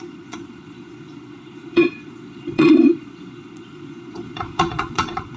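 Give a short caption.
Utensils knocking and clinking against a frying pan and dishes.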